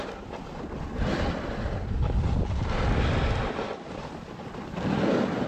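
Wind buffeting the microphone while skiing at about 12 mph, over the hiss and scrape of skis sliding on packed, groomed snow. The noise swells louder twice, from about a second in and again near the end, as the turns bite.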